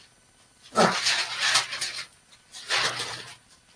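Parchment paper sheets rustling in two short, faint bursts as they are handled and laid over a shirt on a heat press.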